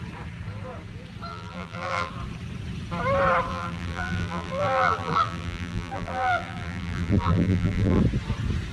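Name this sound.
goose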